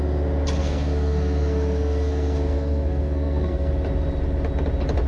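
Mini excavator's diesel engine running steadily under load, with a few sharp clicks or knocks near the end.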